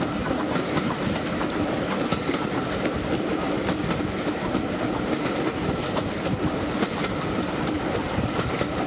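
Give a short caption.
Passenger coaches of a heritage steam train running along the line, heard from an open coach window: a steady rumble of the wheels with many clicks as they pass over rail joints.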